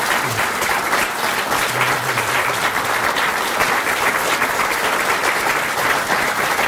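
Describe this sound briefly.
A large audience applauding steadily and at length, with dense, even clapping throughout.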